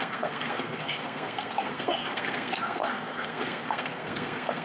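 Rain outside, a steady patter with irregular single drops ticking and plinking several times a second.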